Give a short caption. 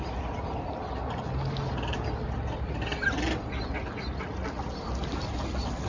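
Ducks on a pond calling with short, high notes: a few scattered calls.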